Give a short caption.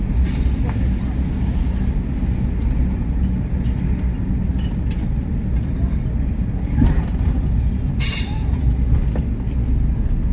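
Steady low rumble of a car's engine and tyres on a paved road, heard from inside the moving car, with a few brief higher-pitched sounds coming through.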